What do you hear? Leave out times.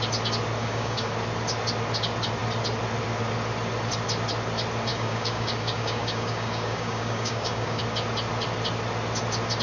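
Steady low hum of an air conditioner running close to the nest boxes.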